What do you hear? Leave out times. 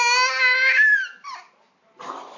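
Baby squealing, babbling and laughing.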